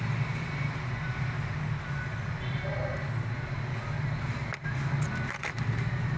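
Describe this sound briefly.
Steady low mechanical rumble with a hum.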